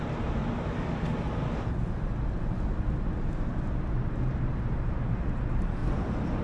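Steady low rumble of engines and vehicle noise, a little louder in the middle.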